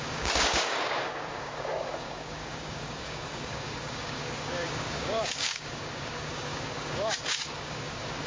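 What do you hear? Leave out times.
Sounds of battle.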